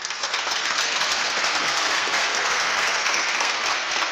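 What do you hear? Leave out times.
Audience applause, many hands clapping together.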